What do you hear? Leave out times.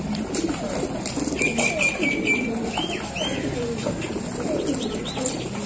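Domestic pigeons cooing, many low coos overlapping throughout, with a few brief higher chirps.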